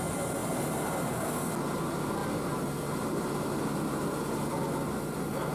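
Fire engine's engine and water pump running with a steady rumble, with the hiss of a fire hose spraying water that stops about two seconds in.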